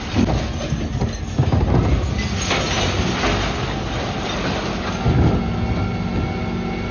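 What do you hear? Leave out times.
Dennis Elite 6 refuse truck running with a steady mechanical whine from its engine and bin-lifter hydraulics, broken by repeated clatters and bangs as wheelie bins are lifted and tipped and recycling drops into the hopper.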